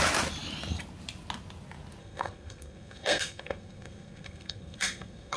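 Small fingers prying at a plastic Kinder Joy toy capsule: irregular sharp plastic clicks and snaps, with a short rustle near the start. The loudest click comes about three seconds in.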